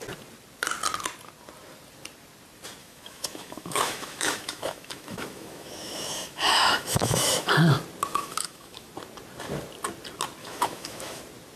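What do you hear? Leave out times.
Biting and chewing raw papaya stems close to a microphone: irregular wet crunches and snaps.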